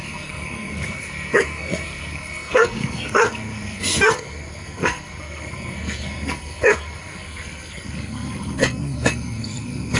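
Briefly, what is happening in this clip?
Dog barking in short, sharp barks.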